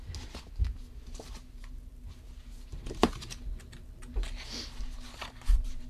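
Paper handling: a softcover photo book being opened and its pages turned, with scattered rustles and light taps. There is a heavier thump about five and a half seconds in.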